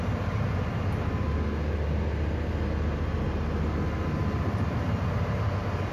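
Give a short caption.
Steady, loud engine-room machinery drone with a constant low hum, from auxiliary machinery running while the main engine stands stopped with its scavenge doors open for inspection.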